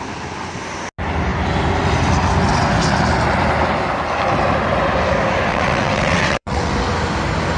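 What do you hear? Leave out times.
Tractor-trailer trucks passing on a highway: a steady roar of tyres and diesel engines, with a falling pitch as one goes by. The sound comes in several short stretches that cut abruptly into one another.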